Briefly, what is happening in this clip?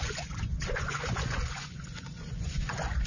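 Hands splashing and sloshing in shallow canal water, with several separate louder splashes, as caught fish are released back into the water.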